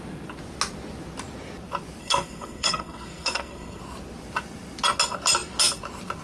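Scattered metal clinks and clicks of hand tools and parts being handled on an electric unicycle's hub motor, the torque wrench, socket and axle hanger, with a quick run of several clinks about four and a half seconds in.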